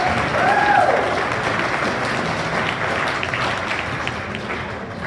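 Audience applauding, slowly fading away. A voice calls out over the clapping about a second in.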